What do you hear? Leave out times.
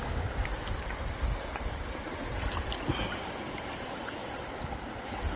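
River water flowing over stones, with wind rumbling on the microphone.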